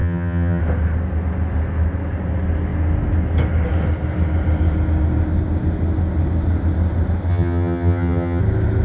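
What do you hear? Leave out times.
Takeuchi TB070 compact excavator's diesel engine running steadily while the boom and bucket are worked.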